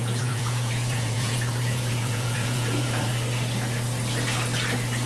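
Handheld shower head spraying water into a plastic basin of bathwater: a steady rush of running water with a few small splashes, over a constant low hum.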